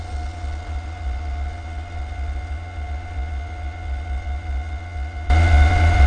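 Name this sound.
hum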